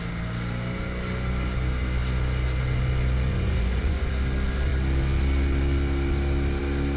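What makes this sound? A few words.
boat engine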